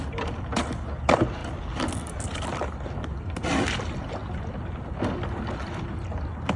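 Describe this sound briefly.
Kayak paddle strokes: the blades dip and splash in the water, with irregular sharp knocks.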